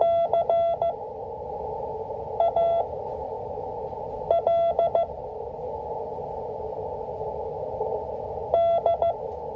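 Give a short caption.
Slow Morse code practice (W1AW, 5 words per minute) heard through an Icom IC-718 HF transceiver in CW mode.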